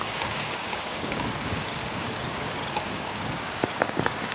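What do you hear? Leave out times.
Outdoor field ambience.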